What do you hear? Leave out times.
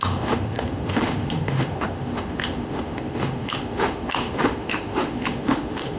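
Close-up crunching and chewing of crispy breaded fried pork.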